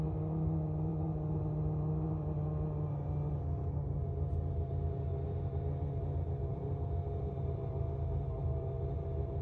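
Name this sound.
race car engine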